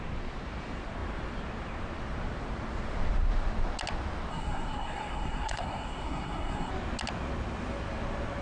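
Steady low rumble of open-air background noise, broken by three sharp clicks about a second and a half apart. Near the end a faint tone begins, rising a little, as a train approaches.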